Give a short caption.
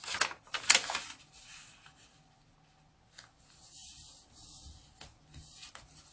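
Colour origami paper rustling and crinkling as it is folded in half and the crease is pressed flat by the fingers.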